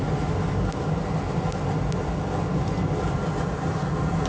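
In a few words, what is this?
machine hum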